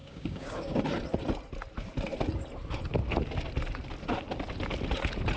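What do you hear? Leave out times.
2020 Norco Sight full-suspension mountain bike riding fast down a dirt trail: tyres rolling over dirt and roots, with the bike's chain and frame rattling and clattering at every bump. Wind noise on the microphone runs underneath.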